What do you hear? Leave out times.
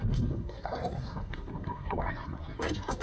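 Canoe paddle strokes: irregular splashing and dripping of water as the paddle dips and pulls.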